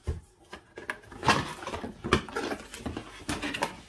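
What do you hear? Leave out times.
Irregular knocks, clicks and rustles of objects being handled.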